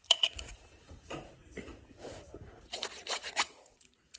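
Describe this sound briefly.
A metal spoon clicking and scraping against a small plastic cup, in scattered light strokes.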